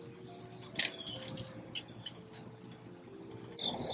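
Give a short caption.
Crickets chirping.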